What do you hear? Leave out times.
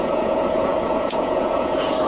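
Steady hum of a running vehicle.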